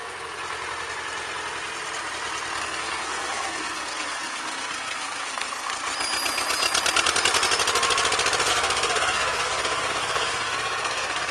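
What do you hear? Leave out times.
Vladimirets T-25 tractor's two-cylinder air-cooled diesel running.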